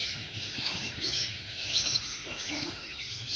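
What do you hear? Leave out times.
Many birds calling at once: a continuous dense twitter of short high chirps, with no single call standing out.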